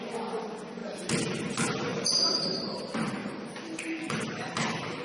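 A basketball bouncing on a hardwood gym floor, a handful of sharp knocks at uneven intervals as a player dribbles at the free-throw line before shooting, over faint voices in the hall.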